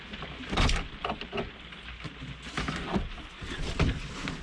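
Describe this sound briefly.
Scattered clicks, knocks and rustling of hands working behind an RV's instrument cluster while the speedometer cable is refitted.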